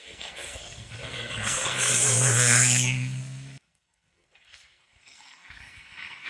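Rally car engine at speed, growing louder as the car approaches and passes close by, until the sound cuts off abruptly a little past halfway. After a moment of silence the next rally car is heard faintly in the distance, getting louder.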